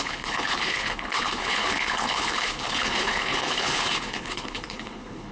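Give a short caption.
Purple plastic mailer bag crinkling and rustling as hands pull and work it open.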